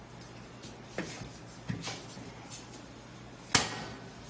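Tire iron clanking against the wheel and tire-changer as a tire bead is levered over an alloy rim: a few sharp metal knocks, the loudest nearly four seconds in, over a steady low hum.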